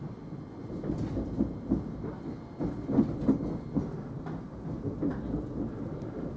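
Interior running noise of a Thameslink Class 700 electric train: a steady low rumble with irregular knocks and thuds from the wheels on the track, heaviest around the middle.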